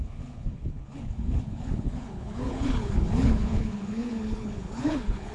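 7-inch FPV quadcopter's motors and propellers whining, the pitch rising and falling with the throttle as it flies in acro mode; it grows louder about halfway through as it passes close, with a quick throttle punch near the end.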